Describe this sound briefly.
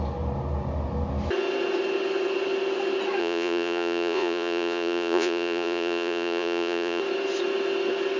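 Water running steadily in a small tiled bathroom, with a steady hum in it and scattered sharp clicks as the shower heater's clogged inlet filter screen is handled and cleaned.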